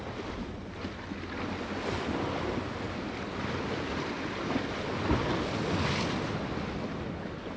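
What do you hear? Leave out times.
Ocean surf surging and breaking, with strong wind buffeting the microphone.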